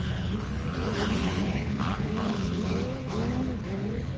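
Several motocross bikes racing on a dirt track, their engines revving up and falling back again and again as the riders shift and throttle through the turns and jumps, many engine notes overlapping.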